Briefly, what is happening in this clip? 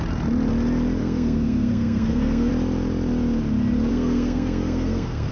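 ATV engine running under way, its pitch rising and falling again and again as the throttle is opened and eased.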